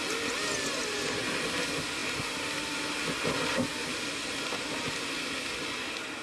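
Car interior driving noise picked up by a dashboard camera's microphone: steady engine and tyre noise while cruising in traffic.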